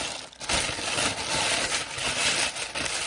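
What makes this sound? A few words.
packaging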